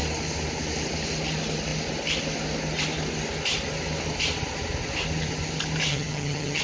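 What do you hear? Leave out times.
Construction site sound: a steady low drone of running diesel machinery, with scattered short metallic clinks as workers handle steel rebar.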